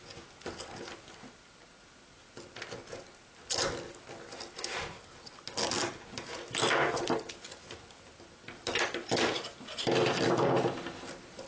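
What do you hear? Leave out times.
Small plastic handling sounds: telephone cables and a plastic cable tie worked into a small plastic junction box, with irregular light clicks and several short scratchy rasps as the cable tie is pulled tight around the cable sheaths.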